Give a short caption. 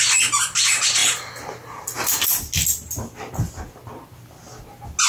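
A dog chewing a squeaky toy, setting off quick runs of squeaks in several bursts.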